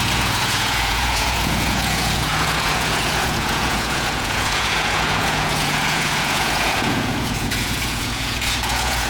chamber cistern, wine cellar, Maribor - sound of a scroll book ”on nothing”
paper, steps, echo
Maribor, Slovenia, 21 October, 13:00